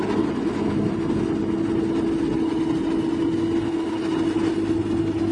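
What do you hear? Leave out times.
Komatsu hydraulic excavator's diesel engine idling steadily.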